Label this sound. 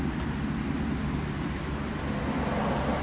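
insects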